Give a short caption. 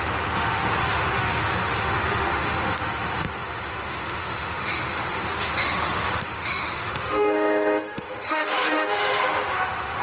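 Diesel locomotive approaching slowly, its engine running steadily and growing louder.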